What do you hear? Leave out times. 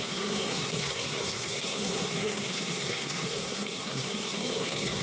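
Water running steadily from a faucet into a sink.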